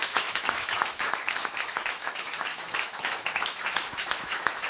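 Small audience applauding with hand claps, slowly dying down.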